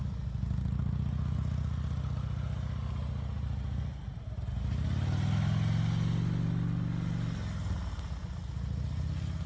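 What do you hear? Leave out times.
Large touring motorcycle's engine running at low speed through tight, slow turns, with small throttle changes.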